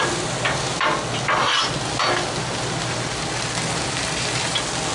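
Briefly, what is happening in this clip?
Corn kernels sizzling on the steel top of a Blackstone flat-top griddle, with the scrape and clack of metal spatulas tossing and spreading them in irregular strokes.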